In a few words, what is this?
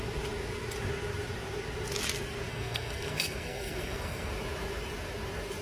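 traffic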